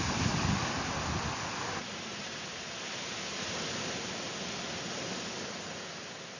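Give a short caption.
Great Fountain Geyser erupting: a steady rushing and splashing of hot water jetting up and falling back.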